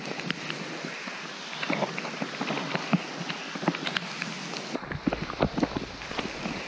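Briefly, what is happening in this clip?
Heavy rain pouring down onto a lake surface and the leaves of bankside bushes: a steady hiss dotted with many sharp, close drop hits.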